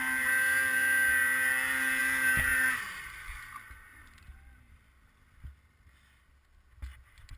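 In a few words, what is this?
snowmobile engine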